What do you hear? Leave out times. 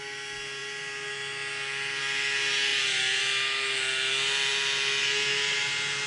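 A small engine running at high revs.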